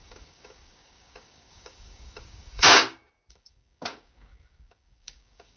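A single shot from an HK45 .45 ACP pistol firing a 230-grain Federal Hydra-Shok round, sharp and loud, about halfway through. A fainter click follows about a second later.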